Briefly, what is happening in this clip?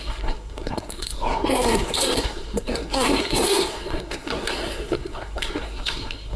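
Close-miked chewing and slurping of braised long green beans in sauce: a steady run of wet mouth noises and bites.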